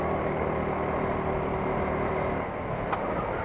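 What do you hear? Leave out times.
Sodi RT8 kart's four-stroke engine running steadily under throttle, heard from the driver's seat.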